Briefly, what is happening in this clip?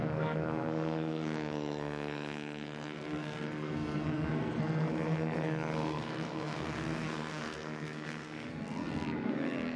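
Several racing motorcycles run hard past the track side in a group, their engines revving. The pitch climbs and falls back repeatedly as they accelerate down the straights and ease off for the corners.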